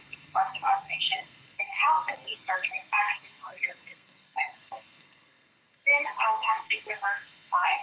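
Speech only: a woman talking into a microphone. Her voice cuts out briefly about five and a half seconds in.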